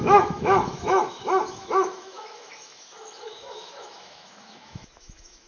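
An animal calling six times in quick succession, about two and a half calls a second, each call short and rising then falling in pitch, followed by a faint outdoor background.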